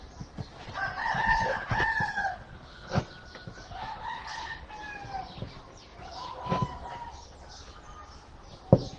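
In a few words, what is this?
rooster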